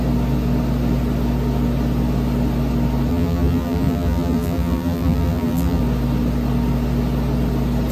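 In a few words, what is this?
milling machine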